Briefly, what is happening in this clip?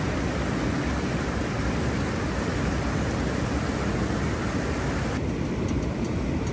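Steady rushing of river water pouring over a low weir.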